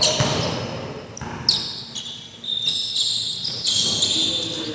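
Basketball bouncing on a concrete court with short, high-pitched squeaks of sneakers from the players. One sharp ball impact about a third of the way in is the loudest.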